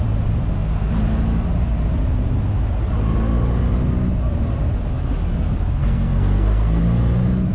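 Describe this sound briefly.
BMW R 1300 GS boxer-twin engine heard from the rider's seat, repeatedly rising in pitch under acceleration and dropping back as it shifts or eases off, over steady wind and road noise.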